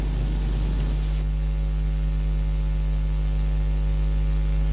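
Steady electrical mains hum with a buzz of evenly spaced overtones over a hiss. About one and a half seconds in, the hiss drops and the buzz stands out more clearly.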